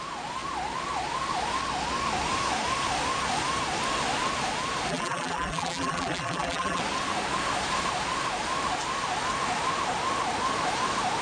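A siren sounding a fast repeating yelp, about two rising-and-falling sweeps a second, over the steady noise of heavy rain.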